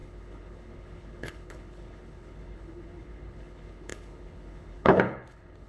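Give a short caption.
Side cutters snipping and stripping the insulation off speaker-wire ends.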